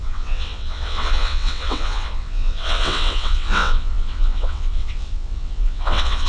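A hooked bass thrashing and splashing at the surface beside a kayak, in several bursts of splashing water.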